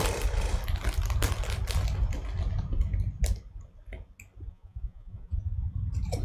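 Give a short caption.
Crunching and chewing of Monster Munch, a puffed baked corn snack, in several bouts of crackling bites with short pauses between.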